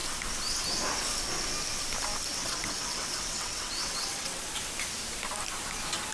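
Outdoor ambience with an insect's high, steady buzz that starts a little under a second in and stops about three and a half seconds later. Faint scattered clicks lie under it.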